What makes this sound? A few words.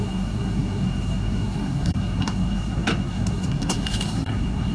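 kitchen hum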